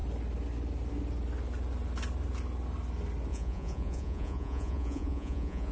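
Farm utility vehicle's engine running steadily with a deep drone as it drives across a grass field, with a few light clicks and rattles from the cab.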